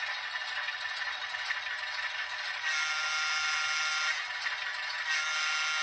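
Model-train sound decoder in an HO-scale ALCO S-4 switcher playing diesel engine sound through its small speaker: thin and rattly, with no bass. A steady horn blows twice, about two and a half seconds in and again about five seconds in, each blast lasting about a second and a half.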